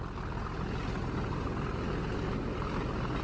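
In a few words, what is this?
diesel locomotive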